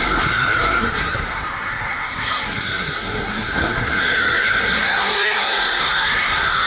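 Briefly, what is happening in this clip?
Small nitro glow engine of a radio-controlled off-road car, revving up and down again and again as the car is driven, its pitch rising and falling in quick sweeps.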